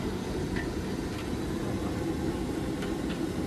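Gas wok burner running steadily under a wok of frying noodles, with a few light scrapes of a metal spatula against the wok.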